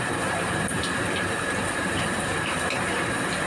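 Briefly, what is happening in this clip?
Bakwan vegetable fritters deep-frying in a wok of hot oil: a steady sizzle with scattered sharp pops and clicks.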